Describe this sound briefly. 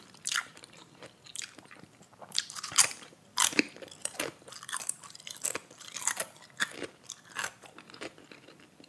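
Close-miked eating: biting and chewing a toasted sub roll and crunchy potato chips.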